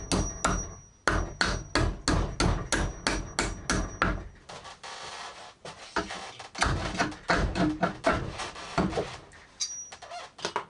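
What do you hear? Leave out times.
Hammer blows on wooden pallet boards, knocking the nails loose to take the pallets apart. The strikes come in separate groups.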